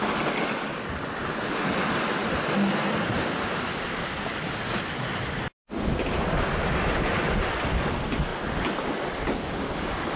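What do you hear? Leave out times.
Wind buffeting the microphone and sea rushing along the hull of a sailing yacht under way, swelling and easing with the waves.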